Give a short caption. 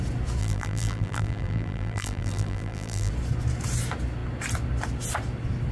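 Handmade paper oracle cards being handled and sorted by hand: irregular light clicks, taps and slides of card against card, over a steady low hum.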